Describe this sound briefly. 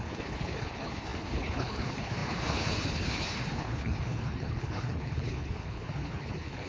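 Small waves washing against a rocky shore, with wind rumbling on the microphone.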